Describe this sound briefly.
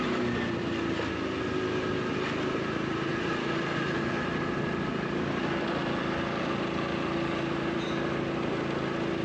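Motorcycle engine running steadily at low speed, its pitch drifting slightly, over street traffic noise.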